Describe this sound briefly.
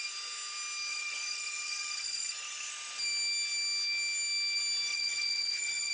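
CNC router spindle running with a steady high whine while its bit cuts grooves into a wooden door panel.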